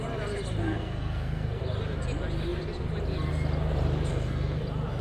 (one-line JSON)
{"title": "Plaza de la Corrala, Lavapiés, Madrid - «Centro cívico»: a soundwalk through a public sound installation", "date": "2014-05-24 15:30:00", "description": "«Centro cívico» was a public sound installation piece produced as a result of a workshop by Brandon Labelle at La Casa Encendida, Madrid, 21-24/06/2014.\nThis recording presents a soundwalk through the finished installation.", "latitude": "40.41", "longitude": "-3.70", "altitude": "641", "timezone": "Europe/Madrid"}